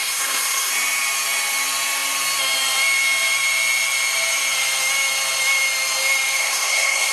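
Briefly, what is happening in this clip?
A few sharp knocks in the near quiet.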